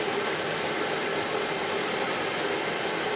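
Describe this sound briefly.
Powerful gas burner torch burning with a steady hiss, its blue flame held against a polymer conveyor roller.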